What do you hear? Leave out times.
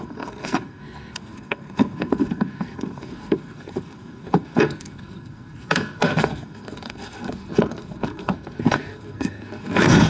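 Hand screwdriver turning out the screws that hold a wheel gearbox on a Peg Perego John Deere ride-on toy tractor: irregular small clicks, taps and scrapes on metal and plastic.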